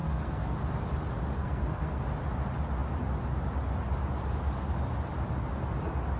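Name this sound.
wind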